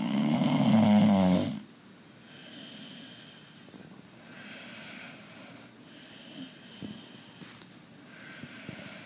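A sleeping pit bull mix dog snoring: one loud snore near the start, then three quieter, breathy snores a few seconds apart.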